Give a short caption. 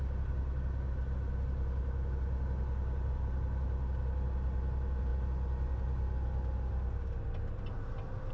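Semi truck's diesel engine and road noise heard from inside the cab at steady cruising, a deep drone that eases off and comes back a couple of times.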